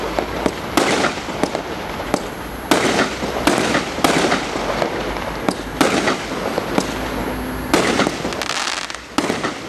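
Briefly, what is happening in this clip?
A 100-shot, 1-inch consumer fireworks cake firing.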